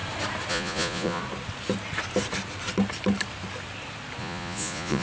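Steel meat cleaver scraping and cutting a stingray on a wooden chopping block: irregular knocks and scrapes, roughly two a second, as the blade rasps over the skin and taps the block, with a short pause after the middle.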